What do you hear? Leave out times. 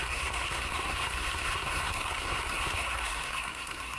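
Janome Combi DX 502 combination sewing machine running on its overlock (serger) side, stitching a fabric edge at speed.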